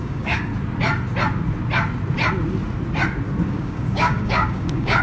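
A dog barking in a quick series of short, high yaps, about two a second, with a brief pause midway.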